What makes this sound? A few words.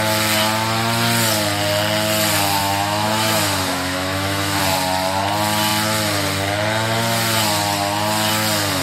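motor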